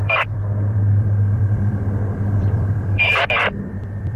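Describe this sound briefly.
Bombardier Dash 8 Q400 turboprop climbing out after takeoff.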